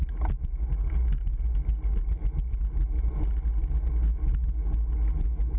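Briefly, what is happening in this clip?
Wind buffeting the microphone of a GoPro Hero 3 while cycling: a loud, steady, low rumble.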